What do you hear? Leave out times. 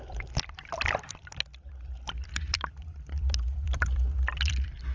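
Sea water sloshing and gurgling around a camera held under water, heard muffled.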